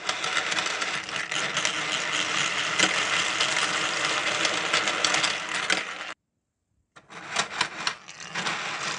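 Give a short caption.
Marbles rolling and clattering continuously through a hand-cranked 3D-printed plastic marble machine, a dense rattle of many small clicks.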